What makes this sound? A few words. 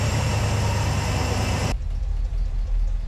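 car engine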